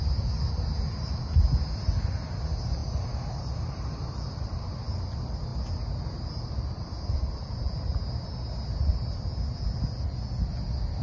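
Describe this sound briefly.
Steady high-pitched insect chorus of crickets or similar insects.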